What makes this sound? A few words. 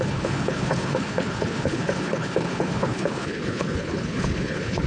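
river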